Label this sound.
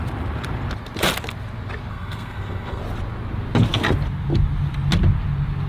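truck camper shell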